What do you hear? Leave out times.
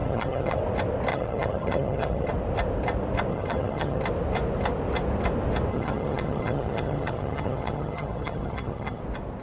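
Film projector running.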